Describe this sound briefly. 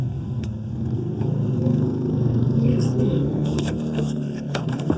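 A steady low rumble.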